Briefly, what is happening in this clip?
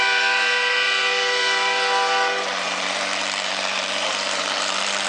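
Antique tractor engine running flat out in a pull, a loud steady drone.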